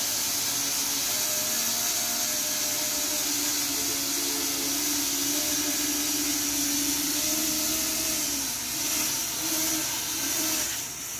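Large sawmill band saw cutting through a big rain-tree (koroi) hardwood log: a steady, loud hiss of the blade in the wood over the running machine's hum, which wavers slightly. It dips and changes briefly near the end.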